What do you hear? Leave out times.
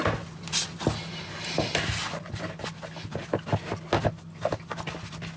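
Hands kneading sticky naan dough in a plastic mixing bowl: faint, irregular soft knocks and rubbing as the dough is pressed and folded, over a steady low hum. The dough is at the stage where the excess flour is being worked in and it is firming up.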